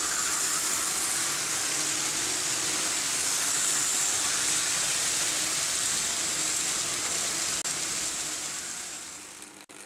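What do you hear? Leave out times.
Several vintage Märklin H0 model trains running on the metal M-track: a steady, hissing rattle of wheels on the stamped-steel rails with the whir of the locomotive motors.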